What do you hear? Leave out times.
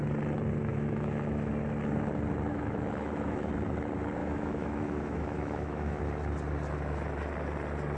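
Police helicopter flying low overhead, its rotor and engine noise loud and steady with a droning hum.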